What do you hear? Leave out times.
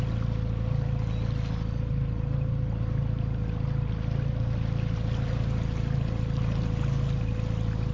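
Boat's outboard motor running steadily at trolling speed: a deep, even hum with a steady higher tone over it, and water rushing past the hull.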